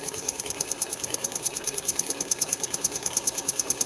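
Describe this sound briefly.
Electric sewing machine stitching a buttonhole with its one-step buttonhole foot.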